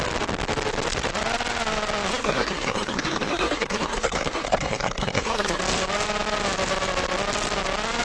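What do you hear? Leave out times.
Realacc X210 racing quadcopter's brushless motors buzzing loudly. The pitch rises and falls with the throttle.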